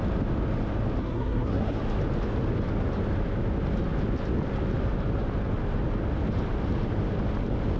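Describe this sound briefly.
A motorcycle riding along, with wind rushing steadily over the microphone and the engine's hum underneath, rising and falling slightly in pitch.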